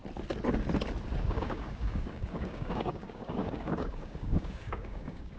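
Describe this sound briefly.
Mountain bike riding fast down a dirt forest trail: tyres rolling over dirt and roots, with the bike knocking and rattling over bumps at irregular moments. Wind rushes on the microphone.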